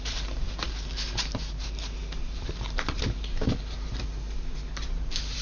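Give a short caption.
Paper and card pages of a ring-bound junk journal rustling and flapping as they are turned and handled, with a few sharp taps and clicks, over a steady low hum.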